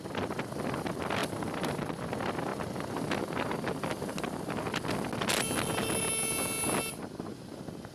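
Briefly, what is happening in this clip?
Heavy wind buffeting on the microphone of a camera carried on a moving vehicle, with road and engine rumble underneath.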